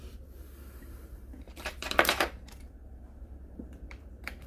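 Laptop battery pack clattering as it is set down on the opened laptop's chassis about one and a half seconds in, followed by a few small plastic clicks of parts being handled, over a low steady hum.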